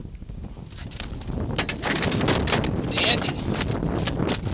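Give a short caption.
Small northern pike being lifted from the water and flopping in an aluminium boat.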